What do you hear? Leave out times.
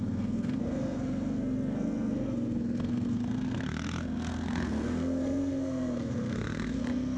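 Kawasaki KFX sport quad's engine running under way, its pitch rising and falling over and over as the throttle is opened and closed.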